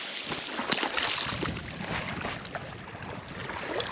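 Shoreline water splashing and lapping, with wind on the microphone and a few scattered sharp clicks.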